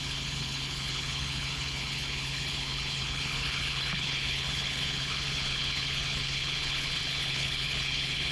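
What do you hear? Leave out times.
Light helicopter in cruise flight, heard from inside the cabin: a steady drone of engine and rotor with a strong constant low hum over a rush of air.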